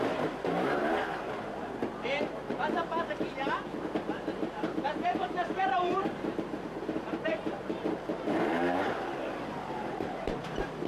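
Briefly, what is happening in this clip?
Montesa trials motorcycle engine blipping.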